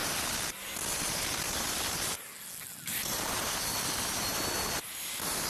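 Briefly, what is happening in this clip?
Angle grinder grinding steel rivet heads flush with a rusty frame crossmember, so the rivets can be punched out more easily. A few clicks come first.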